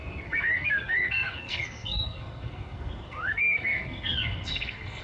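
Small birds chirping and tweeting in a background nature ambience, short rising and falling chirps in scattered clusters over a low steady hiss.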